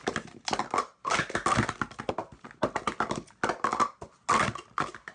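Plastic Speed Stacks sport-stacking cups being stacked up and collapsed at speed by hand on a stack mat. The result is a fast, uneven run of hollow plastic clacks and knocks.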